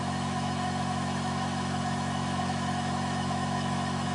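Steady electrical hum and whir from a power inverter running under a load of about 470 watts, drawn from a nearly discharged 12 V lithium iron phosphate battery. The hum holds at one even pitch with no change.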